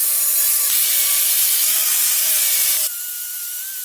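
Angle grinder with a sanding disc running across a perforated metal plate: a steady motor whine over a loud grinding hiss. About three seconds in, the sound drops in level and the whine jumps higher.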